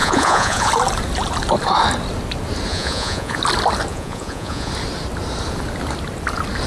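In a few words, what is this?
wading in water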